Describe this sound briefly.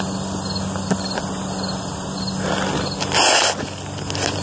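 Outdoor summer ambience: insects chirping in a steady pulsed rhythm over a low steady hum.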